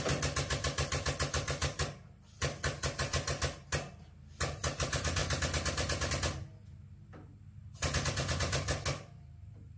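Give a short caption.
Air-over-hydraulic ram on an engine hoist pumping in rapid, machine-gun-like pulses as it lifts a pickup truck bed. It comes in five bursts.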